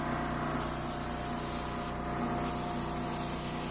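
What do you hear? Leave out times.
Steady hiss of compressed air from a gravity-feed spray gun spraying a nano coating onto steel, over a steady low machine hum.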